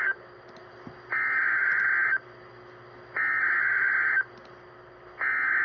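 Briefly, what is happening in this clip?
NOAA Weather Radio Emergency Alert System data bursts from a weather radio.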